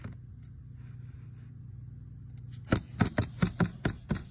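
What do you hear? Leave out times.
Pneumatic roofing coil nailer driving nails into asphalt shingles.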